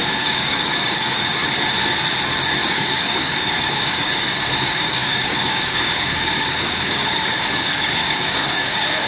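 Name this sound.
band saw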